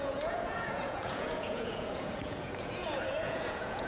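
Crowd chatter in a large sports hall, with several sharp clicks of racquets striking shuttlecocks on nearby badminton courts and a couple of sneaker squeaks on the court floor, one near the start and one after about three seconds.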